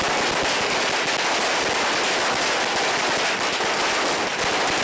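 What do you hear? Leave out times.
A long string of firecrackers going off on the ground.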